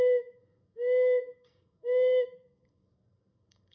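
Faulk's D-8 wooden dove call blown in three short hooting notes about a second apart, each held at one steady low pitch that dips slightly at its end, imitating a dove's coo.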